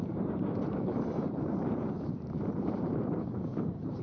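Wind buffeting the camera microphone: a loud, uneven rush that fills the low end.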